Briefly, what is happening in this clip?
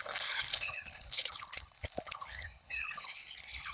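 Chickens clucking and calling in short repeated phrases, over crackling and rustling of a wet nylon cast net being handled while fish are picked out of it.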